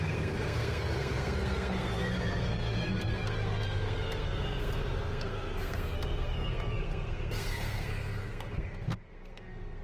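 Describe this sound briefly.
Jet fighter's engine spooling down after shutdown: a high turbine whine falling steadily in pitch over a low rumble.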